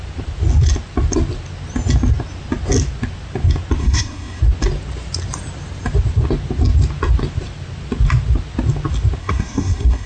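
A pen writing on paper: faint, irregular scratches and taps of the tip as each stroke of the letters is drawn, with soft knocks from the hand on the desk.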